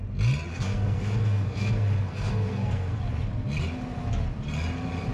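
A motor vehicle's engine running steadily, its pitch rising briefly about half a second in.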